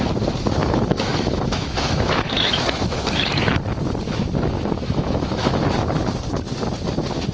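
Steady wind rushing and buffeting over a camera microphone carried at speed down a ski slope, with the hiss of edges sliding on packed snow.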